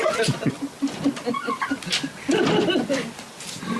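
A displaying tom turkey calling as it goes after people, with quiet laughter.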